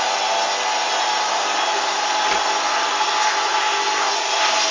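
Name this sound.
washing machine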